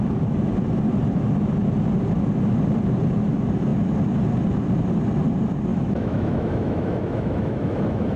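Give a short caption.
Lamborghini V12 engine heard from inside the cabin at motorway speed, a steady engine note over road and wind noise.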